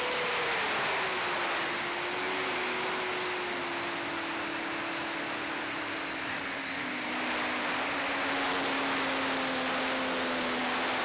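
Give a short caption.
Hubsan H501SS quadcopter's brushless motors and propellers whining, heard through the onboard camera with wind rushing over the microphone.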